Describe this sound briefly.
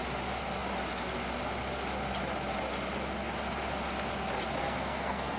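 Shantui DH17 crawler bulldozer's diesel engine running steadily under load as it pushes sand with its blade.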